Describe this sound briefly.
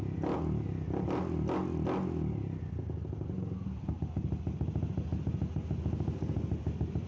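Yamaha NMAX scooter's 230cc bored-up single-cylinder engine running loud through an aftermarket exhaust. It holds steady.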